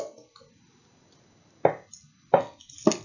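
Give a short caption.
A clear plastic bag of thick cream being squeezed and handled by gloved hands: a string of irregular soft squishes and plastic rustles as the cream plops into a glass bowl.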